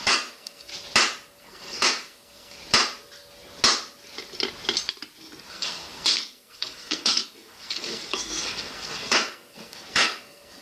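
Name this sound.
hammer on anvil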